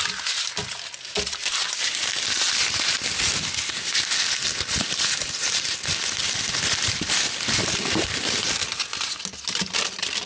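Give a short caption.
Euro banknotes being crumpled and rubbed between the fingers: continuous dense crinkling and crackling.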